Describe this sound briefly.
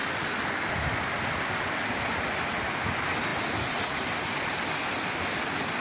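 Shallow stream rushing and splashing over boulders: a steady, even rush of water.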